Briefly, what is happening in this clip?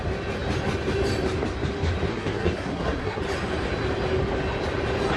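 Freight cars rolling past at speed: a steady rumble of steel wheels on rail with clickety-clack over the rail joints, and a steady hum held throughout.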